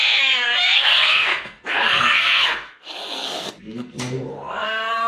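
Tabby cat hissing and spitting in three harsh bursts, the first with a falling yowl through it, then a long drawn-out yowl from about four and a half seconds in. It is the defensive hissing of a cat in pain, held down for injections.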